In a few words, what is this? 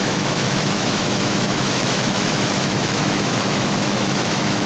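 microphone noise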